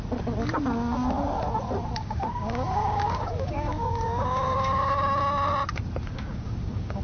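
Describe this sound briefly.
A flock of backyard laying hens clucking as they feed.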